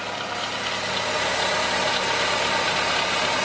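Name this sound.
car engine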